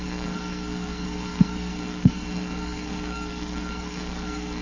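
Steady electrical mains hum in the sound system, with two short low thumps about one and a half and two and a quarter seconds in, the second one louder.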